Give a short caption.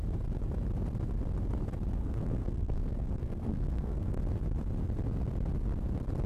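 Cabin noise of an Acura NSX at track speed.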